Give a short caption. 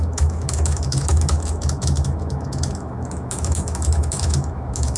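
A cardboard keyboard box being opened and handled, with scattered sharp taps and a sliding rustle as the keyboard comes out.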